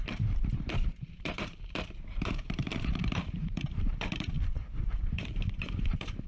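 Gunfire in a firefight: many rifle shots cracking at irregular intervals, several a second at times, with a dense cluster about two and a half seconds in.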